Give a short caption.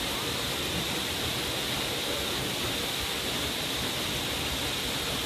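Waterfall pouring steadily: a constant, even rush of falling water that does not change.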